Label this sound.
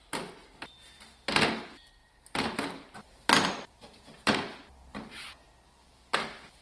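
knock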